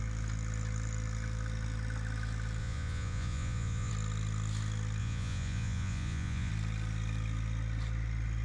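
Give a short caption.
Compact tractor's engine running steadily at a constant speed while it drags a pine log on a strap and chain over the forest floor. A few sharp clicks stand out above the engine.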